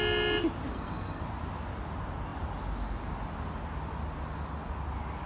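A vehicle horn honks once, a steady held tone of about half a second, followed by the steady rumble of road traffic.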